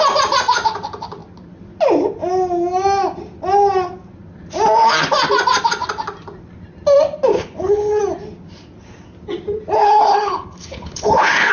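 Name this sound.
baby laughter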